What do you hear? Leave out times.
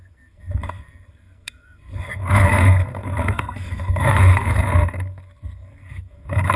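Loud rumbling and rustling noise on a body-worn action camera as its wearer runs over the leaf-littered ground.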